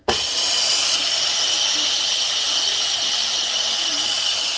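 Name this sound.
pressure cooker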